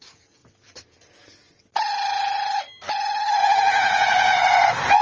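Immersion blender switched on about two seconds in, its motor whining steadily as the blade purees a thick mash of boiled broad beans and garlic in a metal saucepan. It cuts out for a moment and starts again, the pitch wavering as it works through the mash. Faint handling clicks come before it starts.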